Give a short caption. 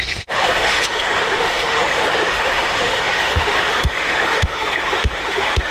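Stream water rushing steadily.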